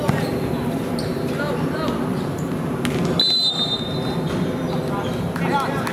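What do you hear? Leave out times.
Footballers shouting to each other across a pitch.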